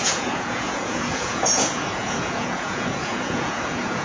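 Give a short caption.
Marker pen writing on a whiteboard: a few short, faint strokes at irregular intervals.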